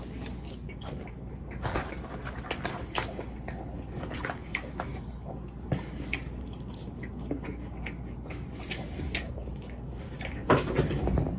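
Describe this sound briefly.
A person chewing and biting french fries close to the microphone.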